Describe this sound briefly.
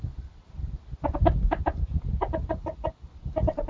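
Chickens clucking in quick runs of short, repeated clucks.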